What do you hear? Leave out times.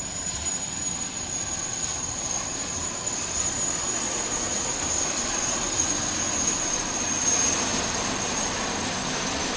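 A formation of military helicopters flying over, a high turbine whine over the rotor noise.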